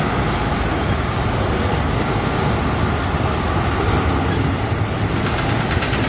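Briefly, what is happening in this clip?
Autorack freight cars rolling past on the rails, a steady rumble of wheels and cars.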